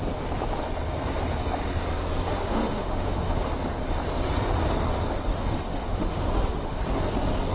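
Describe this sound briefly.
KTM trail motorcycle running along a dirt track, its engine noise mixed with wind rushing over the microphone in a steady, dense rumble.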